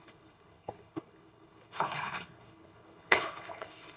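A steel spoon scraping and clinking against a steel pot of hot milk while stirring, heard twice; the second, a little past three seconds in, is the louder and sharper.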